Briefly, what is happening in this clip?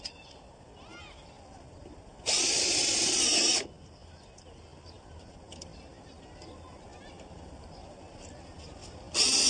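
Cordless drill driving screws into a metal chimney termination fitting, in two short runs.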